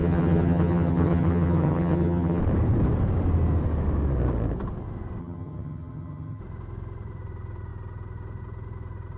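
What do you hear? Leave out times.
2010 Triumph Bonneville T100's air-cooled parallel-twin engine with heavy wind noise on the bike-mounted microphone.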